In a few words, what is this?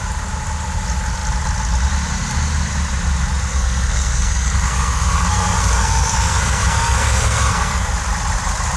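diesel engine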